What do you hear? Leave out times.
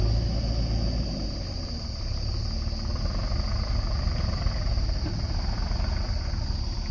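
Diesel engines of a JCB backhoe loader and a tractor running steadily at idle.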